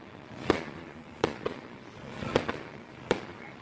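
Aerial firework shells bursting in a series of sharp bangs, about one every second and irregularly spaced, over a continuous background of fainter bursts.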